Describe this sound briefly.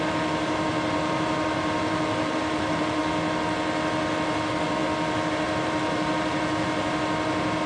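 Water boiling in a metal can heated by a homemade induction heater: a steady bubbling hiss over an even electrical hum made of several fixed tones.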